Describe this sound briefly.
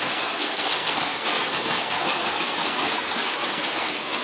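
Heavy monsoon rain pouring down steadily: a dense, even hiss of falling water.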